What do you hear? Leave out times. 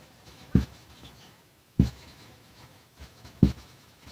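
Marker pen writing on paper: faint scratching of the tip, with several soft taps at irregular intervals as it meets the page.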